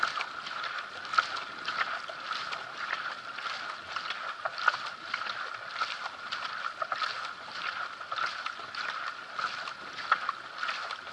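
Sprint racing kayak under hard paddling: blades splashing in and out of the water with each fast stroke over the steady rush of water along the hull, heard close up from the boat's deck.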